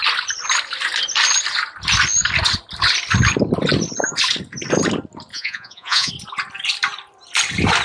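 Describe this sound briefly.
Water sloshing and splashing in a steel basin in short irregular bursts as hands work in it, with small birds chirping.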